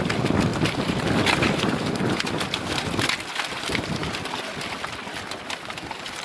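Boots crunching and shifting on beach gravel, a rapid, irregular run of stone clicks and scrapes, busiest in the first half.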